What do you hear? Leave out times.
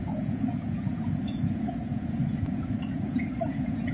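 Fast, swollen river rushing past the bank, heard as a steady low noise.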